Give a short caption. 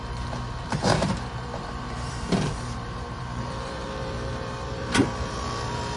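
Carrier packaged air-conditioning unit running with a steady hum while its sheet-metal access panel is handled and pulled off.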